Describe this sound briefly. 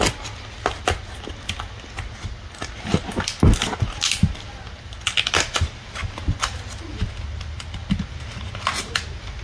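Plastic shrink wrap on a boxed trading-card deck being cut and torn open with a small knife and handled: scattered crackles and short clicks, with a few sharper knocks.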